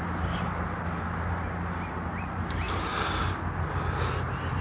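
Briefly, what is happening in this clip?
Steady high-pitched drone of insects, with faint pulsing calls above it, over a low steady rumble.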